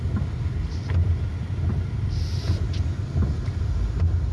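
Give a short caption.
Steady low rumble of a car driving on wet roads, heard from inside the cabin, with a few faint ticks now and then.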